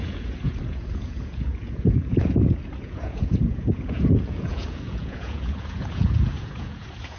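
Wind buffeting the microphone, a low rumble that swells in several stronger gusts through the middle.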